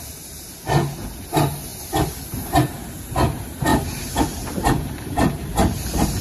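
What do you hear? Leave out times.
Great Western saddle tank steam locomotive No. 813 starting away.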